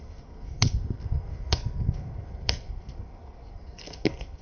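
A rubber playground ball bouncing on a concrete driveway: a sharp slap about once a second, four times, then a quicker run of knocks near the end.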